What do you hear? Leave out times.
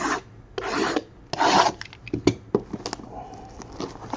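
Shrink-wrapped cardboard trading-card boxes scraping and rubbing as they are lifted and slid off a stack: a handful of separate scraping strokes.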